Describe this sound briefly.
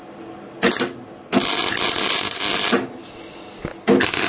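MIG welder arc welding onto steel plate.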